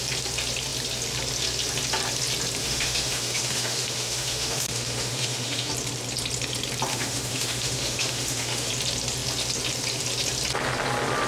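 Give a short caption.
Battered shrimp deep-frying in clean oil: a dense, crackling sizzle with many fine pops as batter drops into the fryer.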